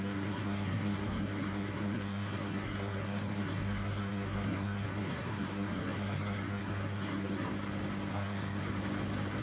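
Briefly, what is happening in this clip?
Washing machine running steadily with a constant motor hum.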